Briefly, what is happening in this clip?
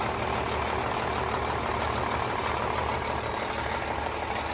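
2000 Cummins N14 red top inline-six turbo diesel in a heavy truck, idling steadily, heard close up beside the engine.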